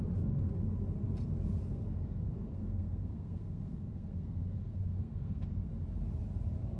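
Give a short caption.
Car driving on a city road, heard from inside the cabin: a steady low rumble of engine and road noise, with a few faint small clicks.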